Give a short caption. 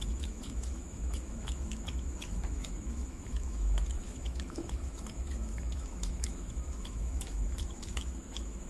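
Two people eating luchi (deep-fried puffed bread) and egg curry by hand: close-up chewing and the crackle of the fried bread being torn, as irregular small clicks, thicker in a couple of spells. A steady high-pitched whine sits underneath.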